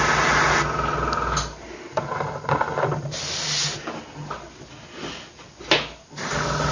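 Airbrush spraying paint, a steady hiss over the low hum of its air compressor, that stops about half a second in. A few small clicks and scrapes follow as the model and airbrush are handled, and the airbrush hiss and compressor hum start again about six and a half seconds in.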